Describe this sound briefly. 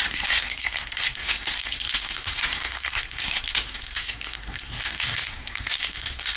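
Foil Pokémon booster pack wrapper crinkling and tearing as it is ripped open by hand, a dense irregular crackle of small crinkles.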